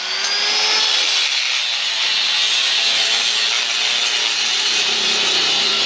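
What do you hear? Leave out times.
Electric angle grinder with an abrasive cut-off disc cutting through steel square tubing: a loud, harsh grinding hiss over the motor's whine, which sags and recovers as the disc bites.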